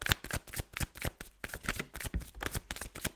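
A deck of tarot cards being hand-shuffled: a rapid, uneven run of sharp card snaps and taps, several a second, without pause.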